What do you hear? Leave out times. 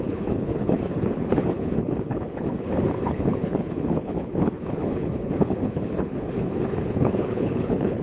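Motorcycle on the move, its engine running steadily under heavy wind rush on the on-board camera's microphone.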